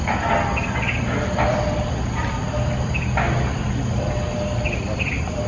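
Steady high chirring of forest insects over a constant low hum, with a few short, irregular sounds now and then.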